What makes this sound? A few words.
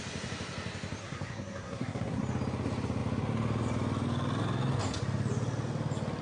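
vehicle engine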